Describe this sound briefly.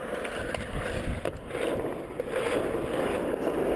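Skateboard wheels rolling steadily on smooth concrete, with repeated sharp wooden clacks at irregular intervals from the board's tail popping and the board landing during flatground tricks.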